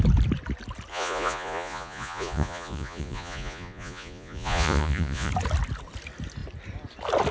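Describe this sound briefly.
River water splashing and sloshing as two men thrash and shift in waist-deep water, one being hauled onto the other's back, in several uneven bouts.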